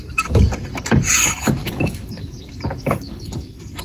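Small Topper dinghy's mainsail being fastened to the boom by hand: scattered clicks and knocks of the fittings and brief rustles of the sail cloth.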